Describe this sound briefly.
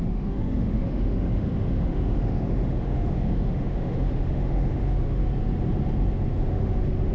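Semi-truck engine and road noise heard from inside the cab while driving.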